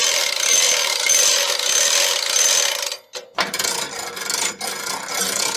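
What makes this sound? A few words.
winch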